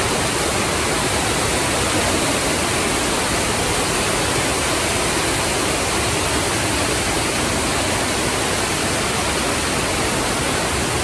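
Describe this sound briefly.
The Partnach, a mountain torrent, rushing as whitewater through a narrow rock gorge.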